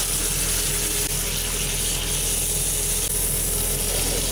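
Beef rump roast searing in hot oil in a cast-iron skillet: a steady sizzle as the meat is turned over.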